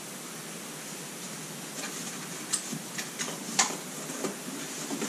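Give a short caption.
Scattered light clicks and taps of drone batteries and foam being handled inside a hard plastic case, irregular and spaced apart.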